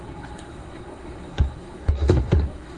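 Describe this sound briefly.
Computer keyboard typing.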